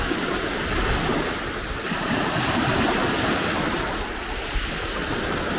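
Small Black Sea waves washing onto the beach, a steady wash of surf with light wind on the microphone.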